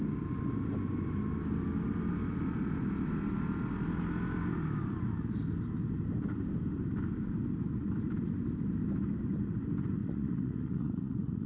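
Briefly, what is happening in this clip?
Motorcycle engine heard from the rider's own bike while riding, with wind noise on the microphone.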